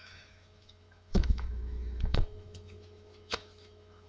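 Handling noise from a deck of playing cards held close to the microphone: four sharp clicks, the loudest about one and a half seconds in, with a low rumble between the first two.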